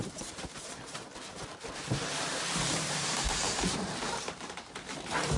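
Cardboard boxes scraping and rubbing as an inner box is pulled up out of a larger shipping carton, with a few knocks of cardboard against cardboard.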